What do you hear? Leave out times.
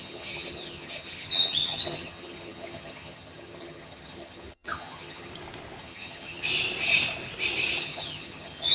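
Wild birds calling in woodland.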